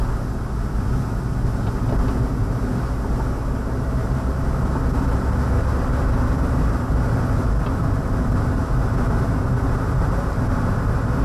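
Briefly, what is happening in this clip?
Car driving at moderate speed heard from inside the cabin: a steady low rumble of engine and tyres on the road.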